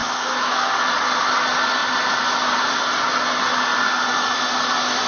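A 1980s Black & Decker Stowaway travel hairdryer running steadily on its low-speed, low-heat setting: a rush of air with a constant motor whine.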